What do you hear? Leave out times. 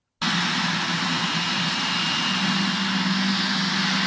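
GE90 turbofan engines of a Boeing 777 running at high thrust: a loud, steady jet noise with a low hum and a thin high whine.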